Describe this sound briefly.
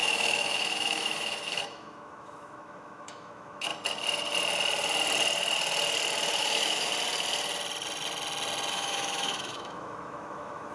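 Wood lathe with a turning tool cutting into a spinning wood blank.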